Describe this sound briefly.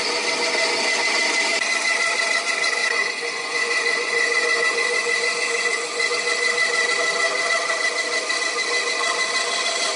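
Band saw cutting through a wooden burl log. The machine gives a steady running sound with a high ringing tone over it.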